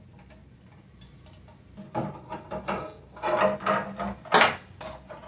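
Hands moving ribbon cables and expansion cards inside an open Amiga 2000 case: a run of rustling and plastic clattering starting about one and a half seconds in, with one sharper knock near the end.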